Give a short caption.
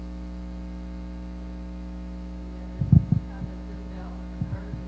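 Steady electrical mains hum from the microphone and sound system.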